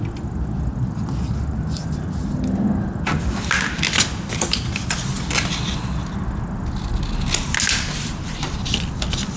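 A repair template being made by hand: light crinkling and handling noise, with a few sharp snipping clicks in two clusters, about three and a half and about seven and a half seconds in, over a low steady hum.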